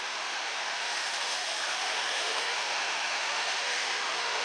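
Oliver 1650 tractor working hard under load as it drags the pulling sled down the track: a steady, dense mechanical noise that grows a little louder. From the way it runs, the announcer takes it for a diesel.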